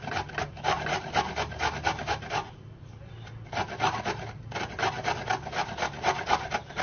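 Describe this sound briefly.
A carrot is rubbed up and down against the metal face of a hand grater in repeated rasping strokes.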